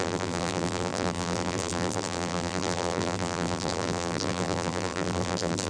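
Steady light drizzle falling, with scattered sharp ticks of single drops landing.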